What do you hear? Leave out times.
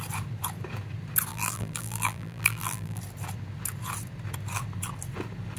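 Powdery frozen ice being bitten and chewed: a continuous run of irregular crunches, over a steady low hum.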